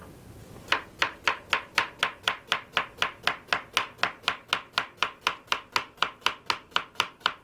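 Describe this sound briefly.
Kitchen knife slicing a red onion on a wooden chopping board.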